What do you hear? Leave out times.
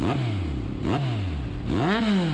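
Kawasaki Z1000 inline-four engine revved through a Termignoni slip-on muffler in quick throttle blips.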